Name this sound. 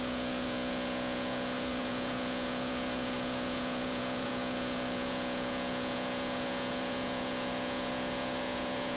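motorcycle engine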